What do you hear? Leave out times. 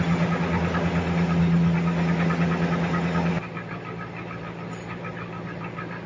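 Large vertical band sawmill running with a steady hum, its blade sawing lengthwise through a big trembesi (rain tree) log.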